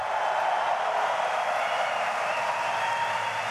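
Large audience applauding and cheering, a steady wash of clapping and voices that begins as the speaker stops and holds at an even level throughout.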